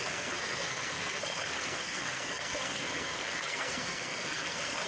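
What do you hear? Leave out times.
Shallow rocky stream running steadily, water splashing and trickling over a small cascade between boulders into a pool.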